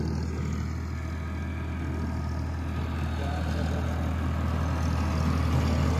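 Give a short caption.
Farmtrac tractor's diesel engine running steadily under load while its rear implement works through rice straw.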